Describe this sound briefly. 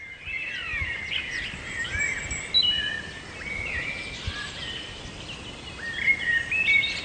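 Several songbirds singing and calling together.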